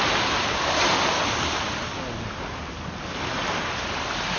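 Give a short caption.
Small waves lapping on a sand beach in calm water, each washing up the shore and drawing back.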